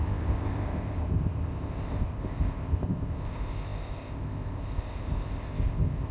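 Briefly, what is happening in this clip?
A car driving slowly, heard from inside: a steady low rumble of engine and tyres, with wind buffeting the microphone.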